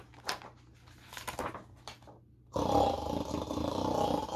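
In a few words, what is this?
human voice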